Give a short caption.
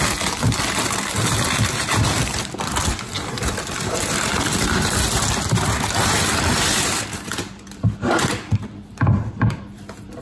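A paper bread bag crinkling.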